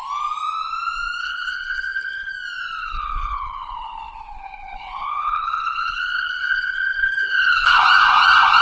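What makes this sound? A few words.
siren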